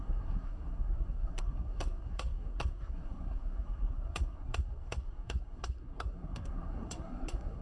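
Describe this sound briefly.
Peg hammer driving metal tent pegs into the ground.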